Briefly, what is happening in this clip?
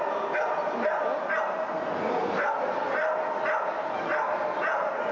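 Many dogs barking and yipping at a dog show, with short sharp barks scattered all through, over the steady chatter of a crowd in a large reverberant exhibition hall.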